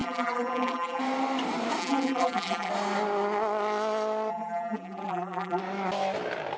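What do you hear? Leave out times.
World Rally Cars with turbocharged 1.6-litre four-cylinder engines driven flat out through a tarmac stage, starting with a Ford Fiesta RS WRC. The engine note climbs through each gear and drops at every upshift, over and over as cars come through in turn.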